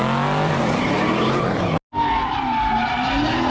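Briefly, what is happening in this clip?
Drifting car with its engine revving up and down over and over, and tires squealing.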